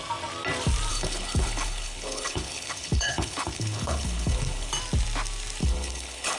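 Wooden spoon stirring mushrooms and eggs in a sizzling frying pan, with repeated knocks and scrapes of the spoon against the pan.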